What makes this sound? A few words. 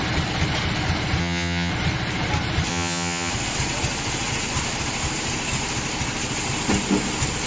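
sawmill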